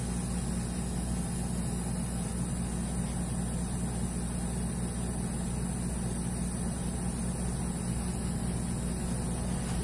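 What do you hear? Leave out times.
Spray-painting equipment running steadily for the primer coat: a constant motor hum under an even rush of air.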